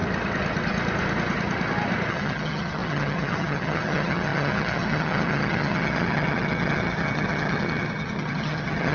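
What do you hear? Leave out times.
Small stationary engine on a tripod piling rig running steadily at a constant speed, with no hammer blows standing out.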